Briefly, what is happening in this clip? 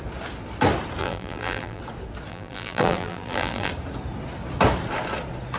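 A blade chopping into the soft trunk of a banana plant: about ten sharp, separate strikes at uneven intervals, to fell a fruiting stalk.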